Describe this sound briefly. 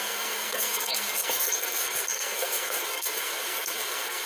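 Light scattered taps, clicks and brushing of a brush applying wood stain to small pine pieces and dipping into the stain can.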